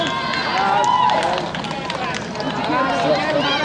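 Several voices of youth players and spectators calling out at once, overlapping so that no words are clear, with a few short knocks about halfway through.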